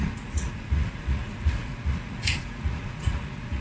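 Sauce simmering on the stove with low, irregular bubbling, a few light clicks of kitchen utensils, and a steady hum underneath.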